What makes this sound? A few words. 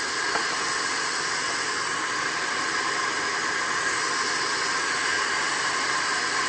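miter saw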